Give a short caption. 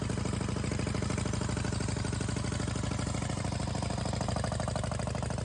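1950 Harley-Davidson FL Panhead's V-twin engine idling steadily.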